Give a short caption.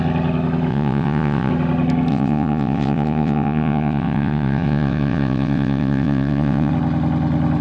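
Car engine idling steadily, just after being started.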